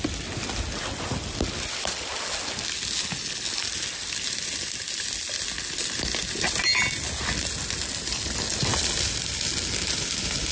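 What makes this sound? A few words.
campfire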